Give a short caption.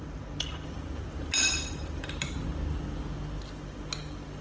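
Metal spoon clinking against a small glass of yogurt while scooping from it: about eight light taps.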